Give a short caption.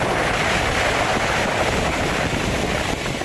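Heavy wind buffeting on a camera mounted outside a high-wing single-engine skydiving plane, with a steady low rumble from the engine and wheels as the plane lands and rolls on a grass airstrip.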